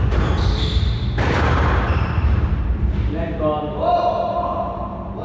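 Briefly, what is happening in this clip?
Squash rally.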